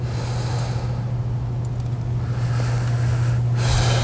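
A person breathing close to a live microphone: a few soft breaths, one near the start and two near the end, over a steady low electrical hum.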